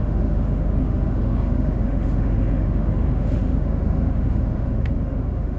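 Vehicle engine running with a steady low rumble, heard from inside the cabin.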